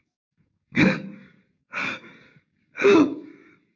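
A man's heavy, gasping breaths close to the microphone: four loud breaths about a second apart.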